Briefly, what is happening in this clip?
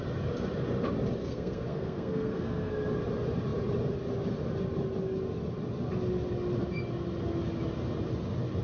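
JR Kyushu 811 series electric train heard from inside the carriage as it slows into a station: a steady rumble of wheels on rail under a motor whine that falls steadily in pitch as the train loses speed.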